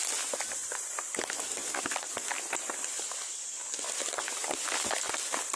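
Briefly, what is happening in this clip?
Rain pattering on leaves and the nest: dense, irregular drops over a steady high hiss, easing briefly a couple of times.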